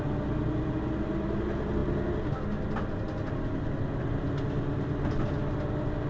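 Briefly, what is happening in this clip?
Mercedes-Benz Citaro city bus's rear-mounted engine idling steadily while the bus stands still.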